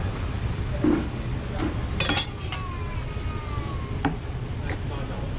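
Bluefin tuna being cut with a long fish knife on a plastic cutting board: scattered short knocks and taps of the blade, with one ringing metal clink a little over two seconds in, over a steady low hum.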